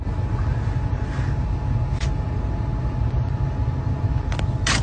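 A car running, heard from inside its cabin: a steady low rumble with a faint steady tone above it. A few faint clicks come about two seconds in and again near the end.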